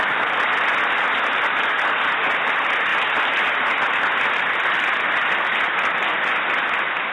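Steady crowd applause that fades out near the end.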